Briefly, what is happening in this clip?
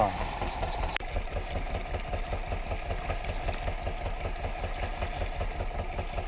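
A fishing boat's engine idling with a steady, rapid chugging throughout.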